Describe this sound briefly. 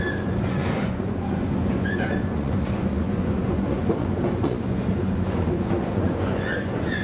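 Running sound heard inside a JNR 103 series motor car at speed: traction-motor hum and wheels rumbling on the rails, with clickety-clack over rail joints.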